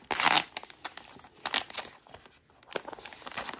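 Paper wrapping being torn off a small gift box: one loud rip about half a second in, then scattered crinkling and crackling of the paper.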